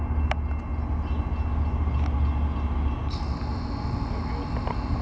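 Norfolk Southern diesel freight locomotive rumbling steadily as a double-stack intermodal train approaches, with one sharp click about half a second in.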